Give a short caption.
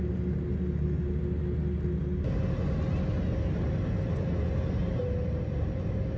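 Steady low rumble of an airliner's jet engines and rushing air heard inside the cabin.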